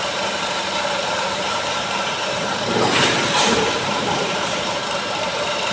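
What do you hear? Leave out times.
Heavy engine running steadily in a locomotive shed.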